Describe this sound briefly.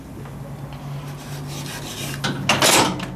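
Pin-honing machine honing a piston's wrist-pin hole to fit the pin: a few handling clicks and knocks.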